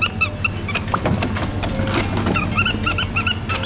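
Shopping cart squeaking as it is pushed: runs of short, rapid, high squeaks, one at the start and a longer one from just past the middle to near the end.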